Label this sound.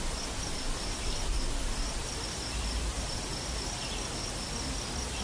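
insect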